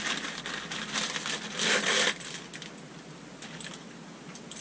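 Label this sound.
plastic bag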